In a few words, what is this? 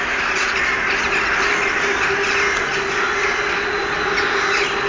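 crow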